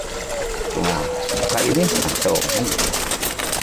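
A dove cooing, one drawn-out note starting about a second in and a shorter one after it, over a run of quick light clicks.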